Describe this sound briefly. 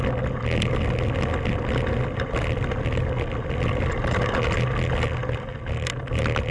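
Mountain bike ridden fast along a dirt forest trail, heard from a bike-mounted camera: loud wind rumble on the microphone, with rattles and knocks from the bike over bumps in the trail.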